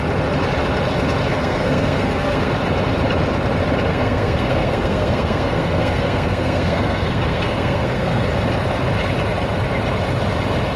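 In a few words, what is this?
train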